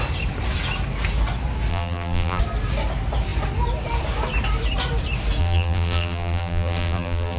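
Chickens clucking on and off over a steady low rumble.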